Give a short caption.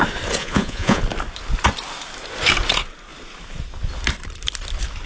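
Ice tools and crampons striking ice: a series of sharp, irregular impacts.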